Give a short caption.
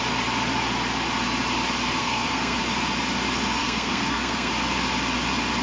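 Sawmill machinery running steadily, a loud continuous motor and saw noise with no breaks.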